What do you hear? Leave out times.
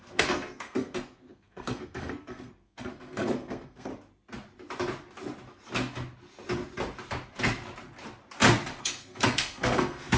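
Plastic vacuum cleaner parts being handled.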